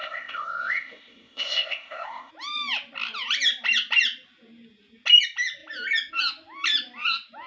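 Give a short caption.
Indian ringneck parakeet chattering in quick, high-pitched speech-like phrases, the talking-parrot babble.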